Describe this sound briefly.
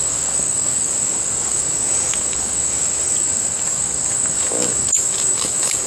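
A steady, high, unbroken insect chorus, cricket-like. Over it come scattered small metallic clicks and taps as steel spikes are screwed into the base of a geophone.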